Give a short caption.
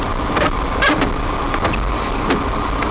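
Car driving on a snow-covered street, heard from inside the cabin: loud, steady road and engine noise.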